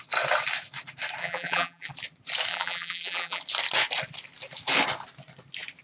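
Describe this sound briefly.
Plastic wrapper of a hockey card pack crinkling and tearing as it is pulled open by hand, amid irregular rustling of the box packaging.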